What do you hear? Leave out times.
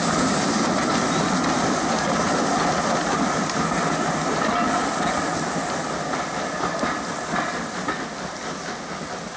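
Steam-hauled train of vintage passenger coaches rolling away, wheels clicking over the rail joints, the sound fading steadily as the train recedes.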